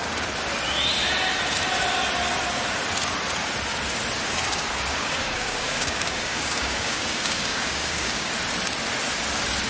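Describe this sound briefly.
Steady hiss of swimmers splashing in a race, mixed with the crowd noise of an indoor pool.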